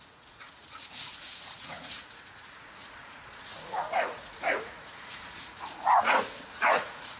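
Female pit bull barking: a few faint barks, then a run of about seven short, sharp barks starting about three and a half seconds in, loudest in the last third.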